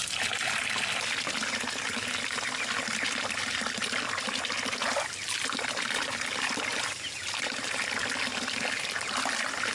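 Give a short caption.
Tap water running and splashing over vegetables being washed by hand at a tiled sink. The splashing swells and dips as the hands move under the stream.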